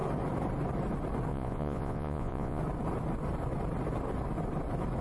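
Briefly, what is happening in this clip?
Steady road and engine noise of a moving car, heard from inside the cabin through a dashcam microphone.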